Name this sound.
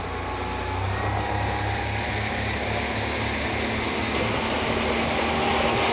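boat engine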